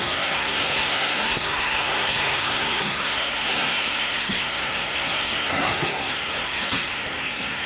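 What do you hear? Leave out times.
GWR 4200-class 2-8-0 tank engine No 4247 hissing steam steadily.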